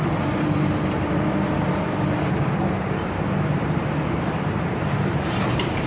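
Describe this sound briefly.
Injection molding machine running through its cycle.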